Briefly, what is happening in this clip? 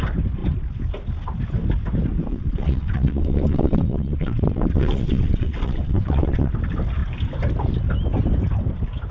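Gusty wind buffeting the microphone in a loud, low rumble that rises and falls, over choppy water around a small open aluminium boat.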